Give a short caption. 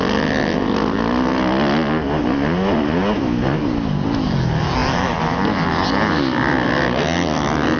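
250cc dirt bike engine being ridden hard, its revs rising and falling again and again as the throttle is opened and closed.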